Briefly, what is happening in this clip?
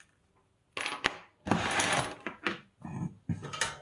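A circuit board, a multimeter with its test leads and hand tools being handled and set down on a workbench cutting mat.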